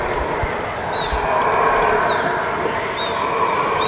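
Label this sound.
howler monkey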